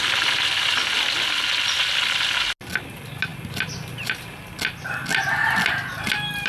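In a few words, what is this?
knife chopping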